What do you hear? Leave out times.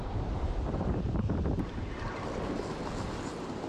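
Surf washing up the beach with wind buffeting the microphone.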